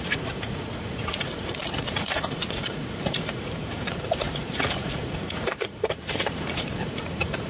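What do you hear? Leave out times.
Irregular clicks and knocks of an Agilent E3632A power supply's plastic front bezel, front panel and sheet-metal chassis being handled and fitted together by hand during reassembly, some coming in quick clusters.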